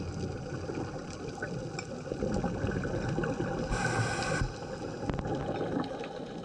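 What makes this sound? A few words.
underwater bubbles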